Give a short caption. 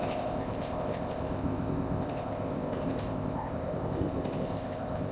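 Mercedes-Benz O530G Citaro articulated bus heard from inside on the move.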